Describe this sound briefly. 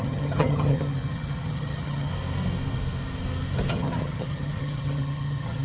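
2015 Cat 349EL hydraulic excavator's diesel engine running steadily under load, with a steady whine as the upper structure swings and the boom and bucket move. A few brief knocks come through at intervals.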